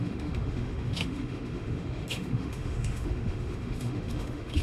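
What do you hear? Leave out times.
Close-miked chewing of a mouthful of stir-fried noodles, with a few sharp wet mouth clicks scattered through it. A low steady hum runs underneath.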